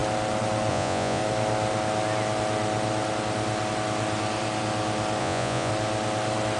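Petrol-engine inflator fan running steadily as it blows air into a hot-air balloon envelope: an even hum over a hiss.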